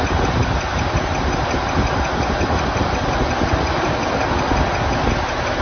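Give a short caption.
A vehicle engine idling steadily, heard from inside a stopped car's cabin, mostly a low, even hum.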